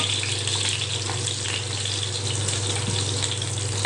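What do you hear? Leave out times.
Whole small brinjals sizzling in hot sesame oil in a pan, a steady hiss, with a few faint clinks of a steel ladle as they are lifted out.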